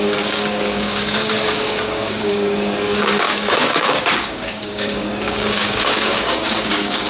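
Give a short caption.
Vacmaster upright bagless vacuum cleaner running over carpet, its motor a steady drone. Coins and small debris are sucked up with many sharp clicks, crunches and rattles that come in irregular clusters.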